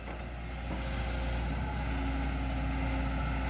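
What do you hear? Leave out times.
Hitachi Zaxis crawler excavator's diesel engine and hydraulics working under load as the bucket pushes and scoops mud into a ditch.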